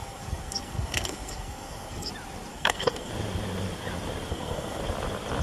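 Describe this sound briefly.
Outdoor field ambience: a low wind rumble on the microphone, three sharp clicks, and scattered faint, short high chirps.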